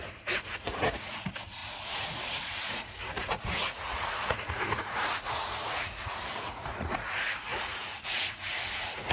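Stiff cardboard packaging insert being rubbed and handled by hand: a steady run of scratchy rubbing strokes with small clicks, and one sharper click near the end.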